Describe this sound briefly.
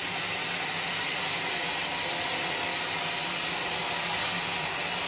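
Homemade horizontal band sawmill running, its steel band blade cutting lengthwise through coconut palm logs with a steady, even hissing rasp.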